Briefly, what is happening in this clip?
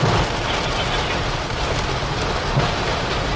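Heavy rain beating on a car's roof and windows, heard from inside the cabin over a low rumble, with a few sharper knocks from bigger hits on the body.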